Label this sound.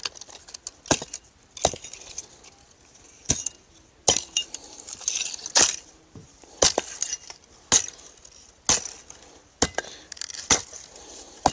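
twigs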